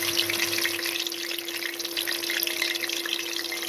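Green onions frying in hot oil in a pot: a steady, dense sizzle and crackle of many tiny pops, with a faint steady hum underneath.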